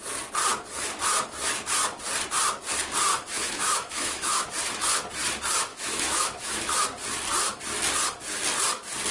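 Hand saw ripping down through the length of a board in a resaw cut, with a steady, even rhythm of back-and-forth cutting strokes.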